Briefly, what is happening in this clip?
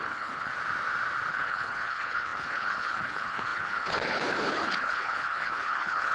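Steady rush of air over the camera's microphone as a skydiver descends under an open parachute canopy.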